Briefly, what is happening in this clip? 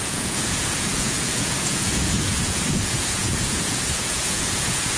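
Heavy thunderstorm rain pouring steadily onto pavement.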